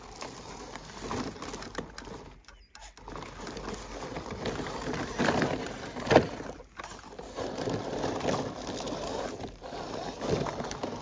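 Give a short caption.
Small electric RC crawler truck driving over loose rock and gravel: the motor and gearbox whir in uneven surges as the tyres grind and crunch over stones. A few sharp knocks come from the truck bumping over rocks.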